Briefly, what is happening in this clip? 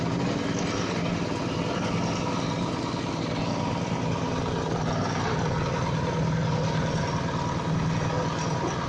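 Small single-cylinder Casper engine running steadily, driving a homemade PCP air pump through a reduction gearbox and crank arm.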